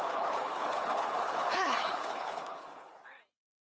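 Heavy rain falling on an RV, heard from inside as a steady, pretty loud hiss that fades out and stops about three and a half seconds in. A short breathy voice sound cuts in about two seconds in.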